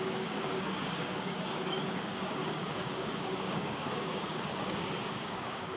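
Steady wash of surf breaking on a sandy beach, heard from a distance, with some wind on the microphone.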